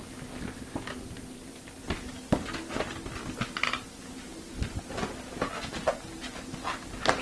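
Scattered light taps and clicks, a sharper one about two seconds in and a quick cluster near the end, over a faint steady hum.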